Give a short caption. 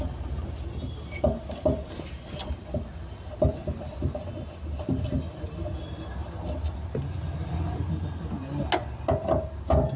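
Metal hand tools knocking and clicking against a car's in-tank fuel pump assembly as it is worked on. It is an irregular string of sharp taps.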